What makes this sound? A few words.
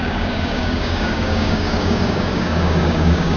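vehicle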